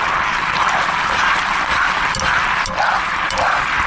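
Coconut cream and Vegemite sauce bubbling in a frying pan on a portable gas stove, a steady frothy simmer. A metal spoon stirring it clinks lightly against the pan three times around the middle.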